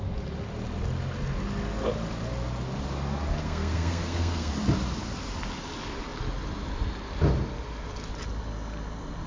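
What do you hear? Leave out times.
Wind buffeting a GoPro's microphone in the rain: a steady low rumble, with a few brief knocks now and then.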